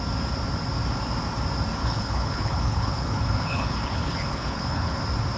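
Insects chirring in one steady high note, over a low steady rumble.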